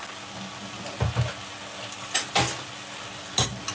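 Hot water poured from a kettle into a glass Pyrex measuring jug of stock, a faint even splashing, followed by a metal spoon stirring in the jug, with a sharp clink against the glass near the end.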